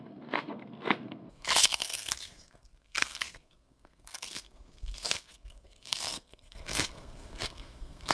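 Close-up crunching bites and chewing of crisp food, a crunch about every half second to a second. About one and a half seconds in, the sound changes from a thin, hissy cheap headphone mic to a clearer, brighter Sennheiser MKH 416 shotgun mic, with quiet gaps between the crunches.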